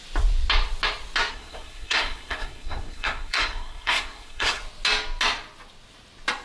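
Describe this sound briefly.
A metal spatula chopping and scraping ground beef on a Blackstone griddle's steel cooktop: irregular sharp taps and clicks of the blade on the steel, with a few longer scrapes. A low rumble comes and goes underneath.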